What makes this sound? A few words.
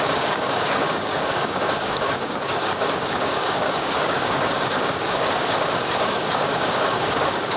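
locomotive horn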